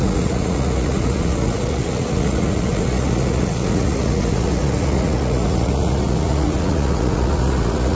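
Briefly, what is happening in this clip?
Tractor-driven multi-crop thresher threshing wheat: the thresher drum and fans run with a steady, loud whir over the Swaraj 855 FE tractor's diesel engine, which drives it through the PTO.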